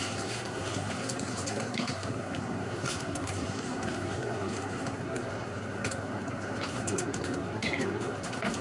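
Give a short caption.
Emping (belinjo nut crackers) deep-frying in hot oil in a frying pan: a steady sizzle, with a few sharp knocks as a wire strainer stirs and lifts them.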